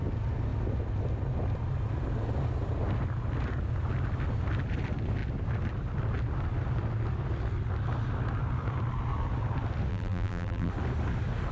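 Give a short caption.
Loud, steady wind rumble on the microphone of a moving sport motorcycle, with the bike's engine and road noise underneath.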